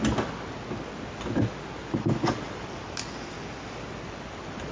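A few faint, scattered clicks and light taps from hands pulling the SD card out of a DJI Phantom 3 Professional drone's camera.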